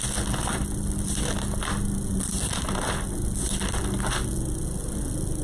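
Thin Bible pages rustling and crinkling as they are leafed through, in a quick run of crackles that stops about four and a half seconds in, over a steady low hum.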